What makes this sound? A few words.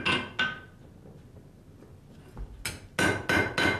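hammer on anvil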